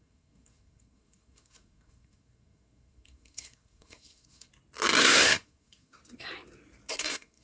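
White organza ribbon being pulled through the hole of a paper tag, with faint handling ticks at first, then a loud rasping swish about four and a half seconds in and a shorter one about two seconds later.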